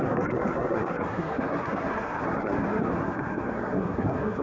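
Wind buffeting the microphone over a steady rush of outdoor road noise.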